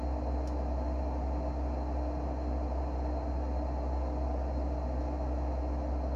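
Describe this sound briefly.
Foundry crucible furnace burner just lit and running with a loud, steady rush.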